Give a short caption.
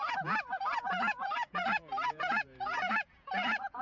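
Goose calls blown fast and without pause.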